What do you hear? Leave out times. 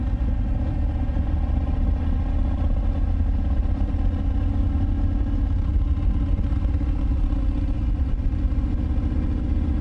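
2019 Harley-Davidson Breakout 114's Milwaukee-Eight V-twin running through a Vance & Hines Big Radius exhaust, cruising at a steady speed. A low, steady exhaust note, recorded on board.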